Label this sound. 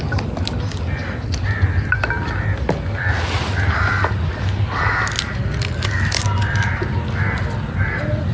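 crow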